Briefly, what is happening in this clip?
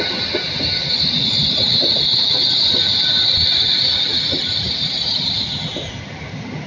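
GWR Class 802 Hitachi bi-mode intercity train drawing slowly into the platform, with a steady high-pitched squeal from its wheels and brakes as it slows and a patter of wheel clicks over the rail joints.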